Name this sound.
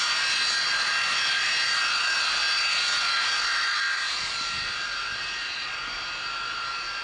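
jet snowblower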